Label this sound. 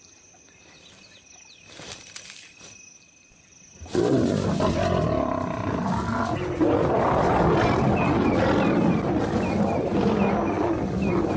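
lion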